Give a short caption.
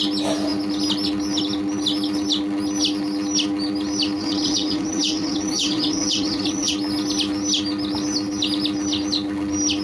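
Domestic chicks peeping.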